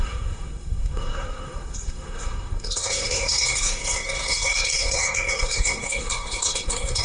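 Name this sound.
animal bell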